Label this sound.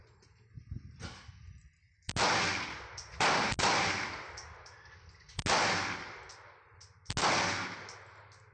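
pistol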